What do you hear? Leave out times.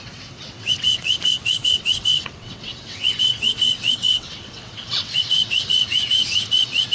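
Zebra finches calling.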